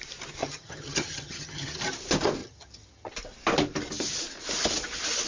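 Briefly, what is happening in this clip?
A cardboard shipping box being opened and unpacked by hand: irregular rubbing and scraping of cardboard flaps and packing, with frequent short knocks.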